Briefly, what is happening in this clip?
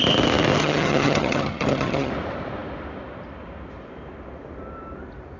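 Fireworks whistling: many shrill whistles overlapping, each sliding down in pitch, for most of the stretch.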